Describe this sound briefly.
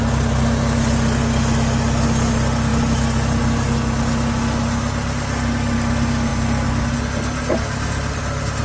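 Kubota Harvest King 2 crawler combine harvester's diesel engine idling steadily with a constant hum.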